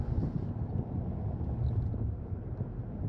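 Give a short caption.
Steady road and engine rumble inside a moving car's cabin, with some wind noise.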